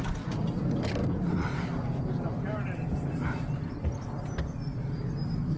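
Steady low hum of a small outboard motor, with scattered sharp clicks and knocks from gear in the aluminium boat and faint, indistinct talk.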